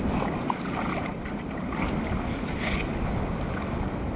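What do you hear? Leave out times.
Steady wind rumbling on the microphone over the continuous wash of ocean surf.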